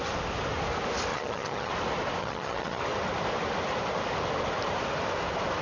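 Mountain river rushing steadily over stones.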